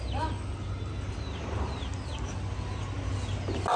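A few short, falling bird chirps over a low steady rumble, with one brief loud noisy sound about three and a half seconds in.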